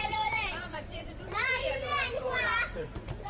Piazza IV Novembre, Serra De Conti AN, Italia - Toutes Petites Filles qui jouent
Sony Dr 100